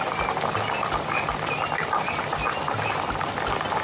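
Large aluminium pot of meat and stockfish stock at a rolling boil, a steady stream of small bubbles popping and crackling under a layer of freshly added palm oil.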